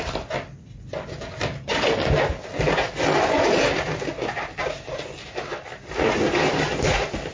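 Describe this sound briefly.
A latex party balloon being blown up by mouth.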